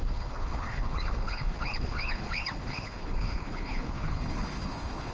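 Fledgling eaglets calling: a run of about ten rising-and-falling calls, about three a second, loudest midway and then tailing off. Steady wind rumble on the microphone underneath.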